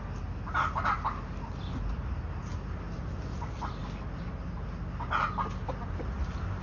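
Chickens clucking: a quick run of short clucks about half a second in, and another about five seconds in.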